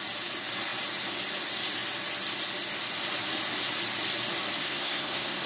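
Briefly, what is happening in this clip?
Water spraying from the fill inlet into the tub of a GE belt-drive top-load washing machine during the fill stage of the wash cycle: a steady splashing rush.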